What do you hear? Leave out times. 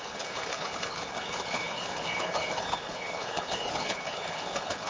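Model train of boxcars rolling on three-rail track, wheels clicking steadily over the rails and joints, with a steady high whine from the running train.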